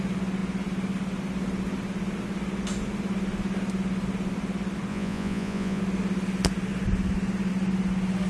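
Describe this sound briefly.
A steady low mechanical hum, like a small motor or fan running.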